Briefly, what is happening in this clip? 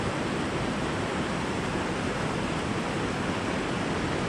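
Waterfall's white water pouring and churning into the lake: a steady, unbroken rush of water.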